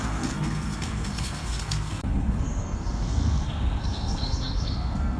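Small birds chirping outdoors: one rising chirp, then a quick run of about four short chirps, over a steady low rumble. Before this, a hiss with scattered clicks cuts off suddenly.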